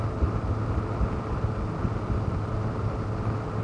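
3D-printed 'Patrick' PC cooling fan running: a steady airy rush over a low hum, with an uneven buffeting from turbulent airflow around its intake and sides. Measured at about 51 dBA and played back 10 dB louder.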